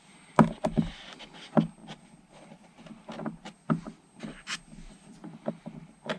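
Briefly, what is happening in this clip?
Scattered light clicks and knocks of small plastic and metal parts being handled as a screw is fitted into the servo arm of an elevator linkage.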